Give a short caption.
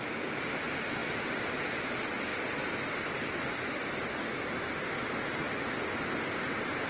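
Heavy rain pouring down in a steady, even downpour.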